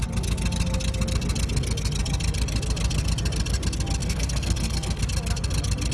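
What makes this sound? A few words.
car engine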